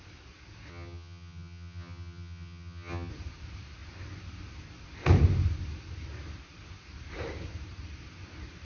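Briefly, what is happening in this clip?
Repeated golf practice swings.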